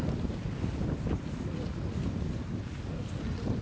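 Wind buffeting the microphone: an uneven low noise that runs on steadily.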